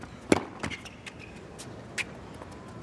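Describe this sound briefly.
Tennis rally on a hard court: a series of about seven sharp, irregularly spaced pops as the ball is struck by the rackets and bounces on the court, over a faint crowd murmur.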